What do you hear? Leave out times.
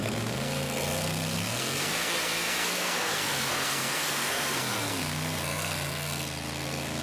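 A competition pulling tractor's engine revs up hard and runs at full throttle while dragging the weight-transfer sled.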